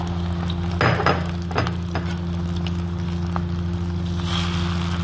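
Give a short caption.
Beaten egg mixture with chopped chili, shallot and tomato frying in hot oil in a wok: a steady sizzle.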